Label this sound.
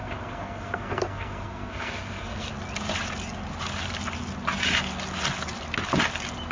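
hand mixing food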